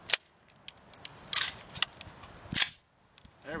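Metallic clacks of an M4 carbine's action being worked by hand as it is readied to fire: three sharp clacks roughly a second and a quarter apart, with a few light ticks between.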